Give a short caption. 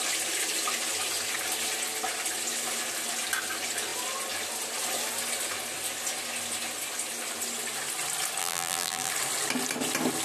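Paneer cubes frying in hot oil in a kadhai: a steady sizzle with constant fine crackling. The wet cubes, lifted from water, make the oil spit.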